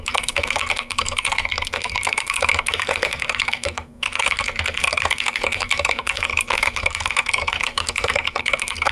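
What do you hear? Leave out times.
Typing test on a Keychron K8 tenkeyless mechanical keyboard with Gateron Blue clicky switches that were lubed without opening them: a fast, steady stream of keystrokes. The lube is inconsistent, so the click is dulled on most presses but still comes through on some.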